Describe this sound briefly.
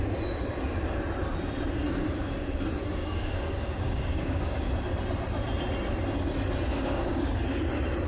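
Intermodal freight train's container well cars rolling past on the rails: a steady rumble and clatter of steel wheels on track.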